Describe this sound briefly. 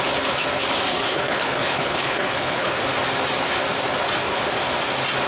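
Hobby knife blade cutting curved scallops through a paper plan into foam board: irregular short scratching and crackling strokes over a steady hiss.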